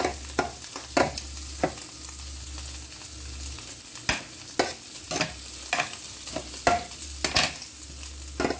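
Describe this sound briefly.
Food frying in a hot pan: a steady sizzle with irregular crackles and pops.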